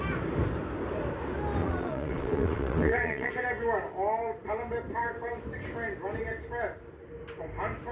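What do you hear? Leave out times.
Indistinct chatter of passengers inside a stopped subway car, children's voices among them, over the train's background noise.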